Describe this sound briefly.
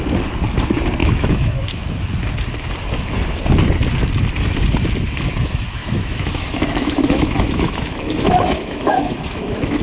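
Mountain bike riding down a muddy woodland trail: knobbly tyres squelching and splashing through wet mud while the bike rattles and knocks over roots and ruts.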